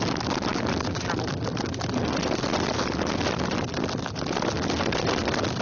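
Wind rushing and buffeting over a phone's microphone as a bicycle is ridden hard, a loud, steady noise with no voice in it.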